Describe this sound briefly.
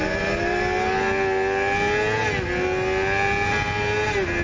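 Sport motorcycle engine at high revs, heard from onboard under wind noise, its pitch climbing and falling with small steps at the gear changes.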